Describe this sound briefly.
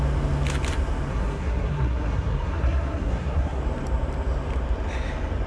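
Engine running steadily with a low hum and rumble.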